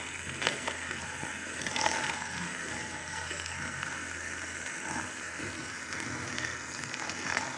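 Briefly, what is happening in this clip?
LEGO WeDo 2.0 motor running steadily, spinning a stirring rod in a plastic cup of liquid, with a few light clicks scattered through.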